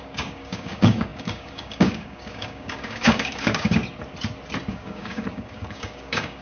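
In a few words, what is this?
set-top box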